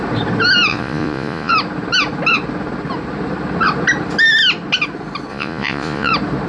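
Pet green parakeet calling: a string of about a dozen short, high squawks that slide downward in pitch, with the longest and loudest about four seconds in.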